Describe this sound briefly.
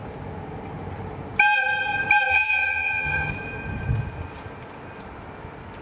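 EF65 1103 electric locomotive's air whistle sounding as it prepares to leave the depot: a short high blast.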